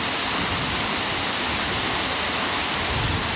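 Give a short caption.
An 88-metre waterfall falling onto rocks: a loud, steady, unbroken rush of water, with some uneven low rumble underneath.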